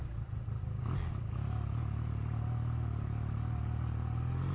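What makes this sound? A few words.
motorcycle engine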